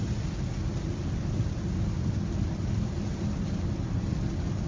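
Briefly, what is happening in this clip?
Inside the cabin of a 2016 Audi Q5 3.0 TDI cruising at about 55 mph on a rain-soaked road: a steady low rumble of tyres and drivetrain.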